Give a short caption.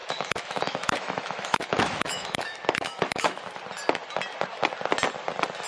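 Massed gunfire from a long firing line of rifles and machine guns shooting at once, many on full auto.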